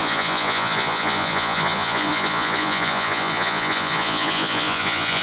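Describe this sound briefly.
Small horizontal single-cylinder mill-type engine running fast, its exhaust beats coming as a rapid, even pulsing.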